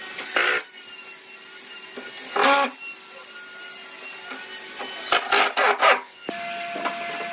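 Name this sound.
impact driver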